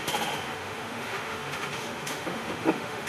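A few light clicks and knocks of plastic parts and silicone tubing being handled and pushed onto the mixing bowls of a coffee vending machine, the loudest near the end, over a steady background hum.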